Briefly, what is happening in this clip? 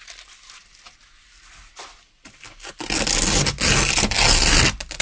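Velcro (hook-and-loop) strips being peeled apart, one rasping rip after another with short breaks between pulls.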